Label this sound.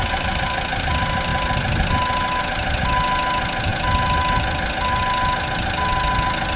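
engine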